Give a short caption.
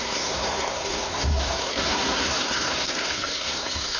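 Tap water running and splashing into a plastic bowl of soaked black-eyed beans as they are stirred to loosen the skins. The cloudy water with the floating skins is poured off through a stainless-steel sieve in the sink. There are a few sharp knocks of the bowl and utensils against the sink.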